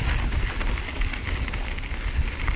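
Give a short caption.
Mountain bike rolling down a rocky dirt singletrack: tyres crunching over gravel and rocks with frequent clicks and rattles from the bike, under a low rumble of wind buffeting the chin-mounted camera's microphone.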